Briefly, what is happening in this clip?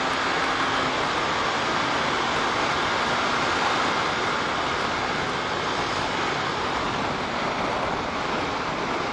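Wind rushing over the microphone of a Yamaha R3 motorcycle riding at speed, with the steady note of its 321 cc parallel-twin engine underneath.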